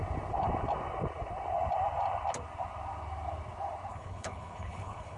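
Band noise from an Icom IC-705's speaker, heard while a manual antenna tuner is turned to find the most noise, the sign of being near a match. The hiss is strongest in the first few seconds and fades after about three seconds as it goes off tune. Four sharp clicks sound over a low rumble of wind and road noise.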